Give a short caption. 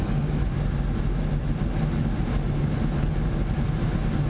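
Steady rush of airflow around the cockpit of a Blanik L-23 glider in gliding flight, heard from inside the canopy, with a steady low hum underneath.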